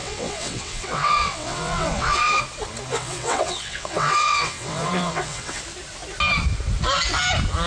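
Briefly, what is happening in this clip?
A pen of wild boars, piglets and chickens calling at feeding time.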